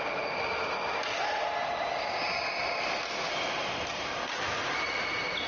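Badminton practice on a wooden court: several sharp racket strikes on shuttlecocks at irregular moments and short high squeaks of shoes on the floor, over a loud, steady rumble of hall noise.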